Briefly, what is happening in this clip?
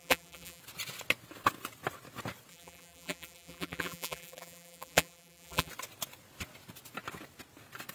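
Thick cardboard puzzle cards being handled on a table: irregular small taps and clicks as pieces are picked up, fitted together and set down.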